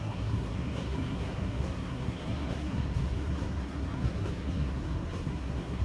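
Dodge Journey's 3.6-litre Pentastar V6 idling steadily, heard from the open engine bay.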